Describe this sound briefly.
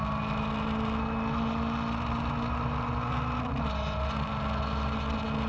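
Renault Clio 2 rally car's engine heard from inside the cabin at full speed.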